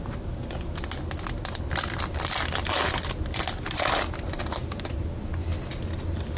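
A 2020 Panini Mosaic blaster pack's wrapper being torn open and crinkled: a run of irregular rustling, tearing bursts from about half a second in to about four and a half seconds in, loudest in the middle.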